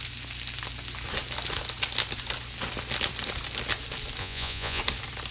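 Hash brown and sausage skillet sizzling on an electric skillet, with irregular small crackles over a steady hiss.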